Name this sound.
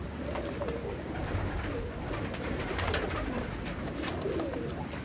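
pigeon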